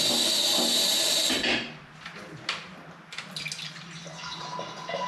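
Automatic transmission fluid pouring in a steady stream from the pan's drain hole into a drain funnel. It cuts off abruptly about one and a half seconds in, and a few faint knocks and clicks follow.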